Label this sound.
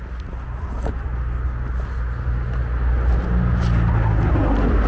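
footsteps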